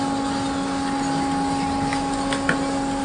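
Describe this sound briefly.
A machine's motor humming steadily at one unchanging pitch.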